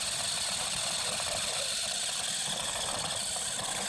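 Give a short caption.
RC car driving, heard from a phone taped to its body: a loud motor whine with road noise that falls and rises in pitch with the throttle. It cuts out briefly a few times as the car eases off or stops.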